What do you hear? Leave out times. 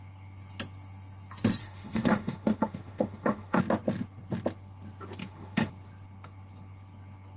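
Metal spoon knocking and scraping against a pressure cooker and a stainless steel bowl while cooked rice is scooped out.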